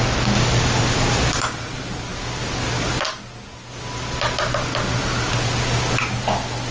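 A scatter of sharp, irregular clicks and taps of small makeup containers and brushes being handled, some in quick pairs, the loudest near the end.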